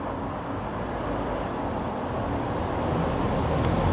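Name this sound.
vehicle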